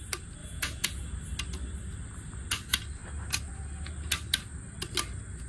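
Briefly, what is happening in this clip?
Torque wrench clicking as the crankshaft main bearing cap bolts are tightened to torque: sharp metallic clicks in small irregular clusters, some in quick pairs, over a steady low hum.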